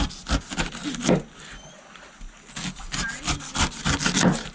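Large knife slicing the rind off a pineapple in short downward strokes, cutting and scraping against a wooden board. Two strokes, about a second in and near the end, knock much louder than the rest.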